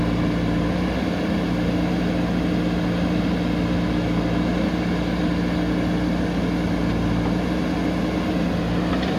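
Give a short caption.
Diesel engines of a JCB backhoe loader and a dump truck running steadily, a constant mechanical drone.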